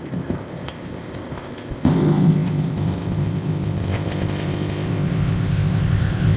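Motorcycle tricycle engine running, heard from the sidecar. A little over one and a half seconds in, the sound cuts abruptly to a louder, steady low engine drone.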